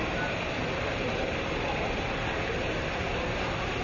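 Steady rushing noise of flowing water in a polar bear's pool, with a faint murmur of voices under it.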